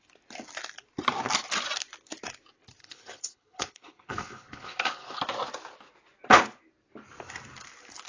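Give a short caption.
Foil card packs from a Donruss Optic football box crinkling and rustling as the box is opened and the packs are pulled out and stacked.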